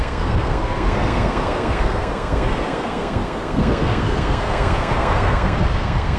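Wind buffeting an action camera's microphone: a gusty, rumbling rush that rises and falls, over the steady hiss of a rocky mountain creek running alongside.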